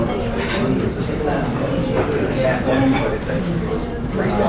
neoscenes: Trident Cafe and Bookstore
CO, USA, 16 June 2010